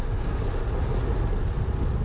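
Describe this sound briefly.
Wind buffeting the microphone of a GoPro Hero 9 mounted out front on a moving road bike, a steady low rumble.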